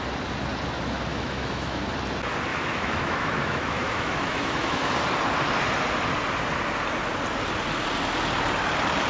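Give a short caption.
Street traffic noise: road vehicles passing.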